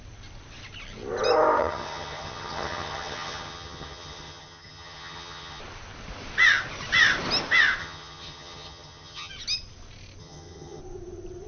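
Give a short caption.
Jungle birdsong ambience: birds chirping and calling over a steady background hiss.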